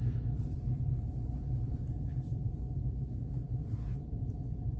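Steady low rumble of a cruise ship cabin's background drone, with a faint steady tone above it. A towel being rolled and shaped by hand gives a couple of faint soft rustles, about two and a half and four seconds in.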